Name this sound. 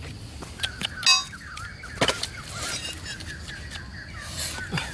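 knife whittling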